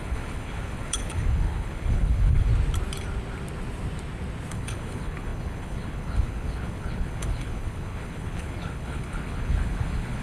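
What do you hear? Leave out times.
Irregular light metallic clinks and taps, a spoon knocking against small cut-down aluminium beer-can cups as corn kernels are spooned in, a dozen or so spread unevenly, a few sharper than the rest.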